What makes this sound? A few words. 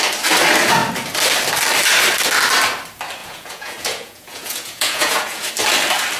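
balloon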